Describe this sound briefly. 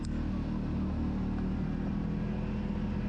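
Side-by-side UTV engine running steadily at trail speed, with tyre and gravel noise.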